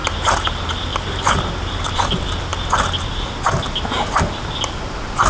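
Hands working a fire starter at crushed dried pond material used as tinder, making faint short scrapes and clicks roughly once a second while trying to get it to catch.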